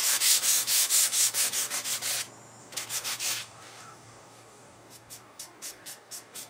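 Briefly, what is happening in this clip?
Sandpaper on a hand sanding block rubbed back and forth over wood veneer, sanding a freshly glued-in veneer patch.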